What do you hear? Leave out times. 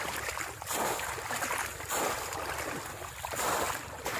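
Shallow water splashing and sloshing as someone wades through it and plunges a bamboo polo fish trap into it, over and over.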